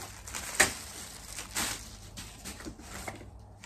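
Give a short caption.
Thin plastic bag crinkling and rustling as a wrapped mug is unwrapped by hand, with sharp crackles.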